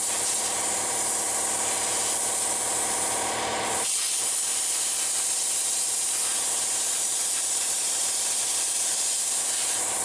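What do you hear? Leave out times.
Handheld plasma cutter cutting 14-gauge sheet steel: a steady, loud hissing rush of the cutting arc and its air flow.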